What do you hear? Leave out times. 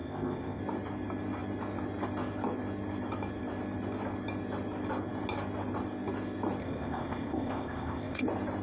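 Arçelik front-loading washing machine on a 60 °C cotton wash: a steady motor hum as the drum turns the wet, soapy load, with scattered clinks and knocks as the clothes tumble.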